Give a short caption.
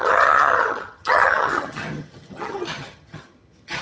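Small dog whining at a glass door: a run of drawn-out calls that rise and fall, with short clicks between them.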